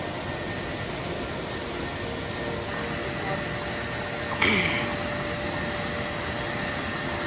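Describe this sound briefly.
Steady rushing roar of a waterfall pouring into a pool.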